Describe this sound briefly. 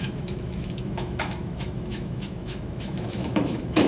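Water supply hose couplings being hand-threaded onto a washing machine's hot and cold inlet valves: scattered clicks, scrapes and squeaks of metal fittings turning on the threads.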